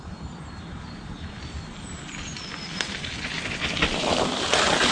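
Mountain bike rolling down a muddy, leaf-covered dirt trail towards the listener, its tyre noise rising over the last two seconds, with a single sharp click about three seconds in. A few faint bird chirps are heard early on.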